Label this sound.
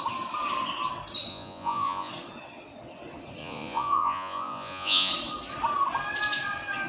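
zebra dove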